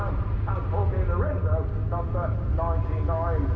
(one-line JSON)
{"title": "Silverstone Circuit, Towcester, UK - british motorcycle grand prix 2019 ... moto grand prix ... fp3 contd ...", "date": "2019-08-24 10:35:00", "description": "british motorcycle grand prix 2019 ... moto grand prix ... free practice four contd ... maggotts ... lavaliers clipped to bag ... background noise ...", "latitude": "52.07", "longitude": "-1.01", "altitude": "156", "timezone": "Europe/London"}